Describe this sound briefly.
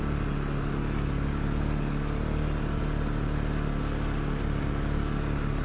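ATV engine running steadily while riding.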